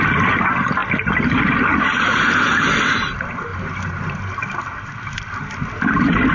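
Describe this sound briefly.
Scuba diver breathing through a regulator underwater: a hissing inhale and a gurgling rush of exhaled bubbles, in several slow breaths with quiet pauses between.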